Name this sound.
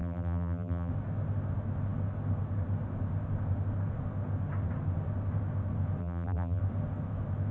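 washing machine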